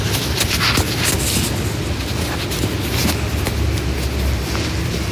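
Handling noise from a phone moved about against clothing and a couch: soft rubbing and scraping with a few sharp clicks and knocks, mostly in the first second and a half and once more near the end.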